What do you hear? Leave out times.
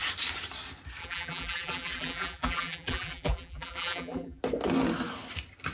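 Plastic vinyl scraper rubbed back and forth over the paper backing of adhesive vinyl on transfer tape, burnishing it from the back so the vinyl sticks to the tape. It makes scratchy rubbing strokes of uneven length, with a few short clicks.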